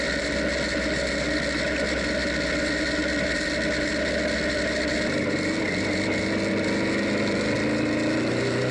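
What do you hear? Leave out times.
Honda Africa Twin's 998 cc parallel-twin engine running steadily under way, picked up by a camera mounted on the bike, with a constant rush of wind and road noise.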